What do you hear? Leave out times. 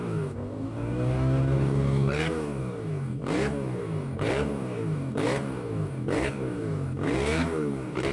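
Motorcycle engines revving in repeated quick throttle blips.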